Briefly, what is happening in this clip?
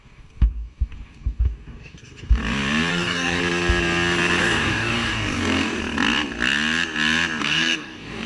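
A few knocks and clatters as a Honda CRF230 dirt bike, a single-cylinder four-stroke, is handled.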